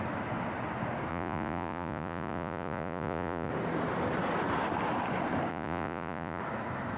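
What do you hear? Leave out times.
City transit bus pulling away from a stop.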